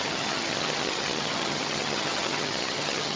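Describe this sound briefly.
Yōrō Falls, a tall single-drop waterfall, plunging down a rock face into a shallow pool: a loud, steady rush of falling water that does not change.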